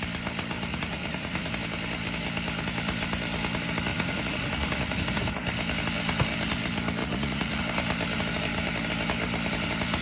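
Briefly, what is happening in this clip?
Two-stroke chainsaw on a chainsaw mill running at full throttle, ripping lengthwise through a sycamore log.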